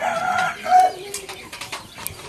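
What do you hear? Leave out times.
Chickens clucking and small birds chirping, a mix of short repeated calls.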